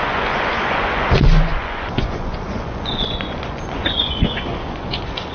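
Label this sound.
logs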